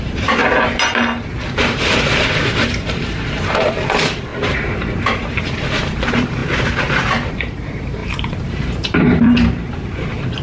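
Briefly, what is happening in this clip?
Close handling noises: rustling, clicks and light clatter in short bursts as black nitrile gloves are pulled off and things on the food tray are handled.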